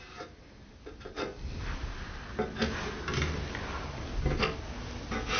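Handling noise from marking and picking up tools on a wooden workbench: a marker rubbing on a steel bar and sheet-steel panel, with a few light knocks and clicks of metal and tools being moved.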